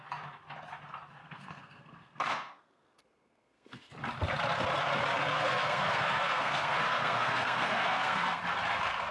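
Rubber-band-powered plastic toy tractor rolling across a wooden parquet floor, its plastic wheels and body making a steady rattling rumble. It starts about three and a half seconds in, after a sharp click and a short silence, and fades near the end.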